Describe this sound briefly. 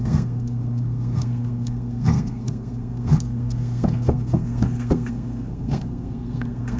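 Sandpaper wrapped over a popsicle stick rubbing against the ends of a guitar's frets, rounding them off: faint, irregular scratching strokes over a steady low hum.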